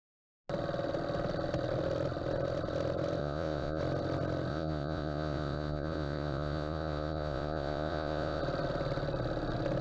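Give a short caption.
Ural sidecar motorcycle's flat-twin engine running steadily at road speed.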